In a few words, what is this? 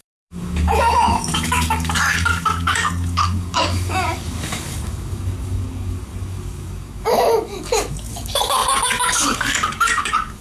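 baby laughing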